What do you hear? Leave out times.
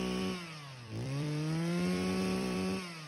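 Mitsubishi TL23 brush cutter's small two-stroke engine on a test run: idling roughly.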